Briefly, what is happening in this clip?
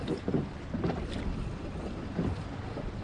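Small boat drifting at sea: water lapping against the hull and wind buffeting the microphone, with a few sharp clicks and knocks.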